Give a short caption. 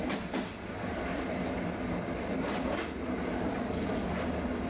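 Passenger train coach rolling along the track at speed: a steady running rumble of wheels on rail, with frequent irregular clicks as the wheels pass over rail joints.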